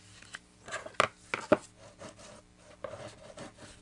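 Cardstock being pressed together and smoothed with a bone folder: paper rubbing and scraping, with two sharp taps a little over a second in.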